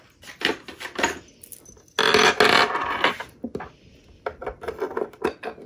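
Metal bolts clinking and rattling as they are picked out of a cardboard hardware pack and set down on a tabletop, with the cardboard rustling. The loudest rattle comes about two seconds in and lasts about a second, followed by scattered small clicks.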